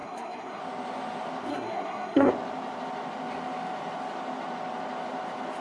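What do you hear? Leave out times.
Small steel latch parts being handled and set down on firebrick.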